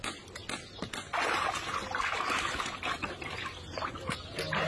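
Water splashing and sloshing in a steel basin as hands scrub a half beef head in it, with a few sharp clicks in the first second before the splashing picks up.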